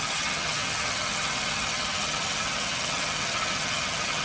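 Jensen Model 20G live steam engine running steadily, a rapid even beat over a steady hiss, as it drives a converted computer-fan generator by belt.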